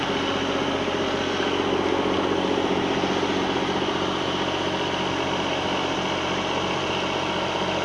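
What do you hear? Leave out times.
Yanmar ViO20-3 mini excavator's three-cylinder diesel engine idling steadily.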